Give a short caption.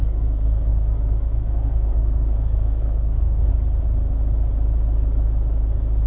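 Car engine idling, heard from inside the cabin as a steady low rumble.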